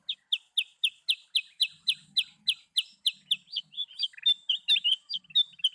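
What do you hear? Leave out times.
Bulbuls singing.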